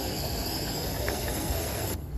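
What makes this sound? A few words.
gas stove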